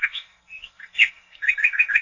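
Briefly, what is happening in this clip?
A small bird chirping.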